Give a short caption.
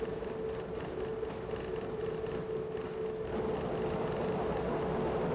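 Nanbu Jūkan Railway KiHa 10 rail bus running along the line, heard from inside: a steady diesel drone with a constant hum over the clatter and rumble of wheels on rail.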